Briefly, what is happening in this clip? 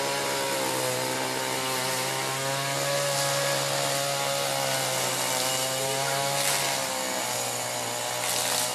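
A small engine runs steadily at a constant pitch.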